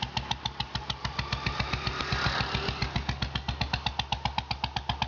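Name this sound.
motorcycle engine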